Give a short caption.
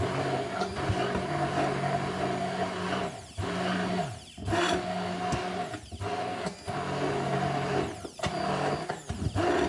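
NutriBullet immersion blender running in a tall plastic beaker, its motor blade chopping through a mostly frozen mixture. It is a steady, loud motor hum with several brief dips as the blender is worked up and down.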